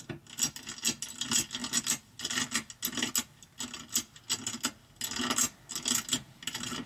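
Allen key turning a steel set screw into a motorcycle armrest bracket by hand. Irregular metallic clicks and short scrapes, a few a second, as the key is turned, lifted and re-seated, with the sharpest clicks about one and a half seconds in and near the middle.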